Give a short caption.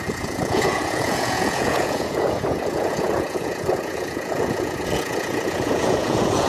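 New Holland T5060 tractor's diesel engine running as the tractor drives slowly around, its loudness swelling and easing a few times.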